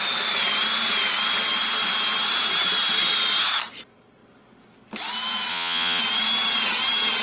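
Cordless drill boring holes through a wooden board: one run of about four seconds, a pause of about a second, then a second run, the motor whine wavering a little as the bit bites into the wood.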